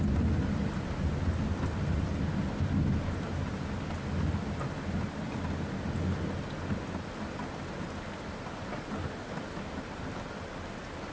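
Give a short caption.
Steady rain falling.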